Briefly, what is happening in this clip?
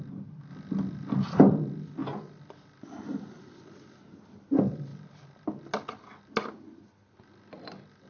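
Irregular steel-on-steel clinks and knocks as a four-jaw lathe chuck is worked onto a D1-4 camlock spindle nose.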